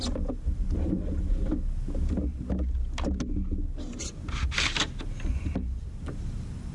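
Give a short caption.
Irregular knocks and clatter of gear being handled on a plastic fishing kayak as a long fish-measuring board is pulled out and laid across the angler's lap, over a steady low rumble.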